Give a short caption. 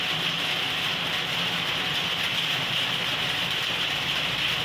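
Steady heavy rain falling, an even hiss, with a low steady hum beneath it.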